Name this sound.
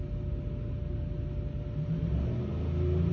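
race engine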